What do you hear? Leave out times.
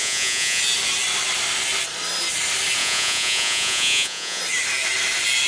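Angle grinder with a cutting disc slicing a channel into the steel wall of a gas-bottle forge.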